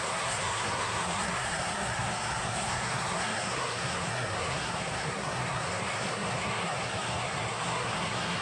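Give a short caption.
A Lockheed C-130H Hercules's four Allison T56 turboprop engines and propellers running steadily on the ground: a loud, even drone with a constant high whine over it.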